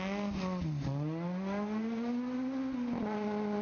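Rally car engine under hard acceleration. Its note dips sharply about a second in, as at a gear change, then climbs steadily. About three seconds in it shifts abruptly and holds a steady pitch.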